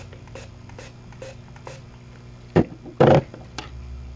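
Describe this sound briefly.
Purple plastic spray bottle being worked open by hand.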